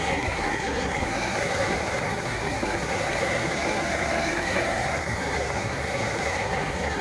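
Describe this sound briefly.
Paramotor engine and propeller running loud and steady in flight.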